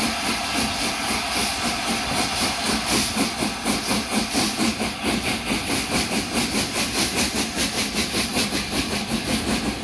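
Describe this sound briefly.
Steam locomotive 60163 Tornado, a three-cylinder Peppercorn A1 Pacific, working hard as it climbs away from a station: a rhythmic chuff of exhaust beats over steam hiss and the rumble of wheels on rail, heard from the carriage coupled behind the tender.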